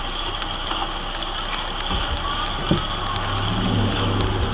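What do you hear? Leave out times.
Inside a car stopped in the rain.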